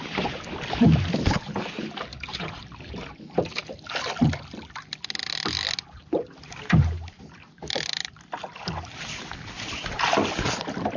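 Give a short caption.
Water slapping and sloshing against a small outrigger boat's hull, with irregular knocks and handling noise as a conventional jigging reel is worked, and wind buffeting the microphone.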